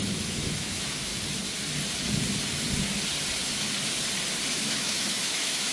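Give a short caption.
Thunderstorm downpour: heavy rain falling steadily and pouring off a screened pool-enclosure roof.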